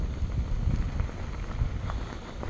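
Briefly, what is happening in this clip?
Mountain bike riding fast down rocky, gravelly singletrack: tyres crunching and rattling over stones, the bike clattering, and wind buffeting the camera's microphone with a heavy rumble.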